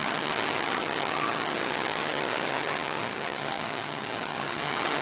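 Sea surf washing in along the beach: a steady rush of breaking waves, with faint distant voices in the background.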